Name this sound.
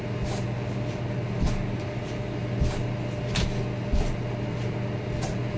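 exercise movement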